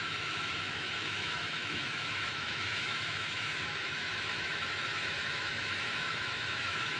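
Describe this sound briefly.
A steady, even hiss that holds unchanged throughout.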